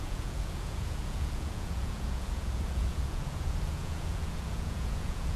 Three Pines Rd., Bear Lake, MI, USA - Tap Water, Gonzaga & the Lake (WLD2015)
Distant motor boats and jetskis heard through the window screen, as Gonzaga, the tuxedo cat, demands the bathtub's faucet be turned on for a drink. Stereo mic (Audio-Technica, AT-822), recorded via Sony MD (MZ-NF810).